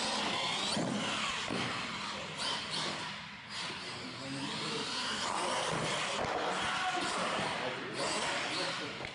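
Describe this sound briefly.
Radio-controlled monster truck driving hard on a concrete floor: its motor whining up and down in pitch, with repeated sharp knocks from the truck landing and bouncing, against people talking in a large echoing hall.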